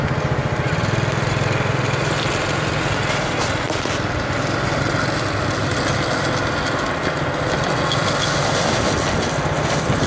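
Small 125cc youth ATV engine running steadily, heard from some distance, with a brief sharp click about four seconds in.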